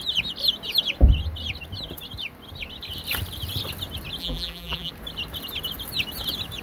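A brooder full of young chicks peeping continuously, many short high falling peeps overlapping one another. A low thump about a second in.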